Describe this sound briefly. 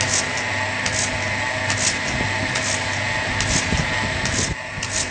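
Portable electric milking machine running under vacuum: the motor and vacuum pump give a steady hum and whine.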